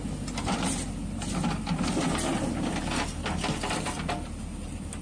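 JCB 3DX backhoe loader's steel front bucket scraping and crunching on gritty sand and gravel, a run of irregular clatters that dies away near the end. The machine's diesel engine runs steadily underneath.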